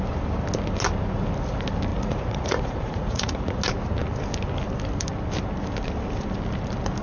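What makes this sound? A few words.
slime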